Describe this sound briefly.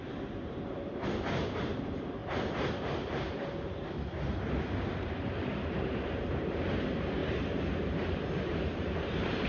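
R188 subway car running at speed through a tunnel, heard from inside the car: a steady rumble of wheels on rail.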